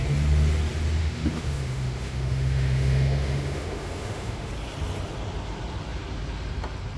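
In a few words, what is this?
spray can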